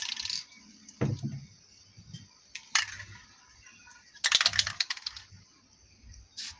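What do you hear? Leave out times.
Aerosol spray-paint can sprayed in short quick puffs, mostly in groups of three or four.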